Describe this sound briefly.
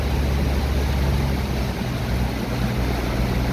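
Steady low drone of pump engines running, overlaid with the hiss and splash of water jets from hoses blasting sand into a slurry in a barge hold for suction unloading.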